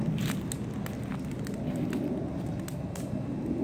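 Large open fire burning: a steady low rush of flames with scattered sharp crackles and pops.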